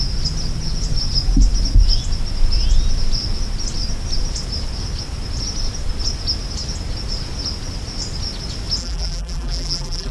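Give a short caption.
Evening crickets trilling in a steady, high-pitched chorus, with a low rumble underneath.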